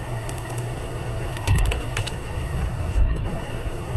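Computer keyboard being typed on in short clusters of key presses, about half a second in, again about two seconds in and once more near the three-second mark, over a low steady hum.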